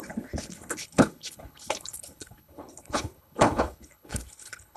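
Irregular bursts of rustling and knocking from a bicycle being ridden, picked up by a phone at the handlebars.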